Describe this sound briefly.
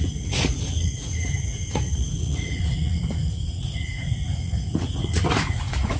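Rural outdoor ambience.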